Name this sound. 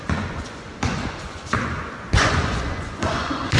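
basketball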